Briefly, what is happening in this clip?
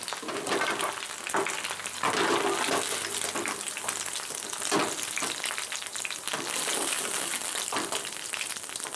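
Hot oil sizzling and crackling in a frying pan while fried pieces are lifted out with a slotted metal skimmer.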